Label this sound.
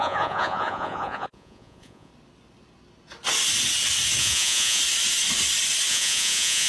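rice cooker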